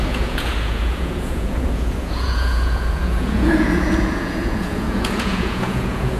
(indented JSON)
{
  "title": "Berlin Marienkirche - church ambience",
  "date": "2010-09-11 16:40:00",
  "description": "Marienkirche, church, ambience saturday afternoon, open for the public. binaural recording",
  "latitude": "52.52",
  "longitude": "13.41",
  "altitude": "49",
  "timezone": "Europe/Berlin"
}